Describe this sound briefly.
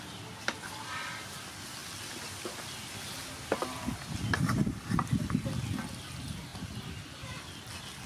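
Spaghetti being tossed into a sizzling shrimp and tomato sauce in a pan over a charcoal stove.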